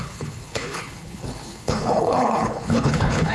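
Slotted metal spatula stirring and scraping corn kernels frying in a pan, with sizzling; it gets louder about halfway through.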